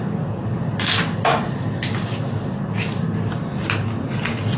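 Cardstock pieces being handled and set down on a craft mat: soft paper rustles with a few light clicks and taps, the sharpest two a little after a second in.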